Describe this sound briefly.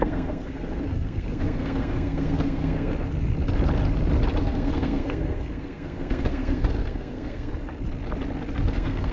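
Mountain bike riding on a trail: steady wind rush on the microphone with the tyres rolling and the bike rattling over bumps.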